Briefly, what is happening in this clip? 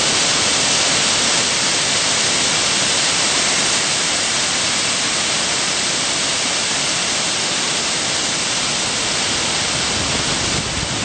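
Steady rushing of a mountain waterfall pouring down a rock face into a boulder-strewn torrent, with no pauses.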